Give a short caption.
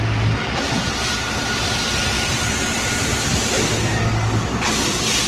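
Truck-mounted concrete boom pump running.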